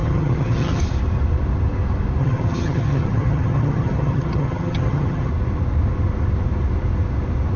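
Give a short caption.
Steady low rumble inside a parked car's cabin, with a few faint clicks.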